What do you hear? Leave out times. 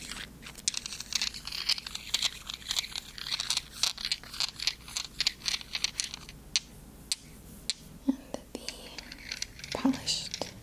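Fingers and nails handling a small crystal stone close to the microphone, rubbing and tapping it.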